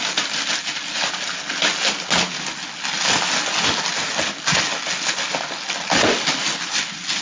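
Clear plastic packaging crinkling and crackling as a toilet seat is pulled out and unwrapped, full of small sharp clicks, with one loud sharp crackle about six seconds in.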